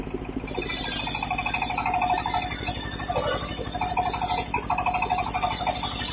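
Circular sawmill blade biting into a teak beam about a second in, then ripping through it with a loud, steady hiss over the low, even throb of the motor driving the saw.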